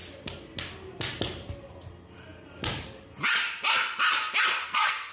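A dog barking, a quick run of about five sharp barks, each dropping in pitch, just past the middle.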